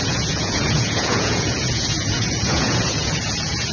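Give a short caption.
Steady loud hiss of compressed air feeding an underwater air-pressure leak test of a welded water heater tank.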